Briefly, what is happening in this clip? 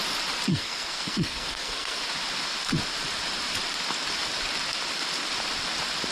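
Steady rain falling on wet boulders and leaves, an even hiss. A few scattered soft knocks come from footsteps in flip-flops on the wet rocks.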